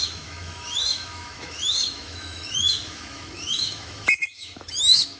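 A young hawk calling over and over, short rising calls about one a second, louder near the end. A sharp knock comes a little after four seconds.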